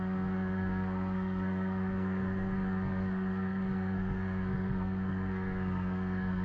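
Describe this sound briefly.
Youth ATV engine running at a steady, held speed while riding, heard close up from on board; its pitch barely changes throughout.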